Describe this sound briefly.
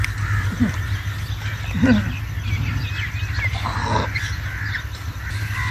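Outdoor farmland ambience with birds calling.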